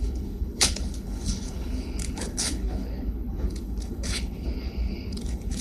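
Palm frond leaflets crackling and rustling in short, crisp bursts as they are pulled and tightened by hand while weaving, over a steady low hum.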